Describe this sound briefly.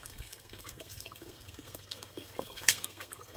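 Water trickling and splashing.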